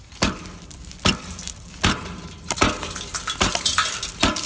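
Hatchet chopping into thick pond ice: about six sharp blows, a little more than one a second.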